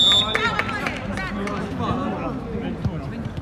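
A referee's whistle gives one short blast just after the start, signalling a goal, followed by players shouting.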